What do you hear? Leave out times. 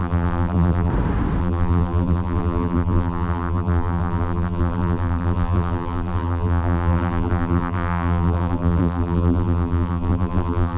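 Steady road noise of a car driving, the low hum of tyres and engine, with a few faint passing swells.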